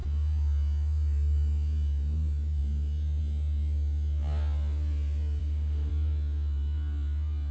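A loud, steady low hum with a few overtones, with a brief hiss about four and a half seconds in.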